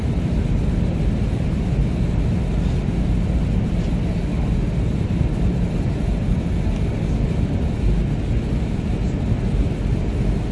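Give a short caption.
Steady cabin noise of an airliner in flight on its descent.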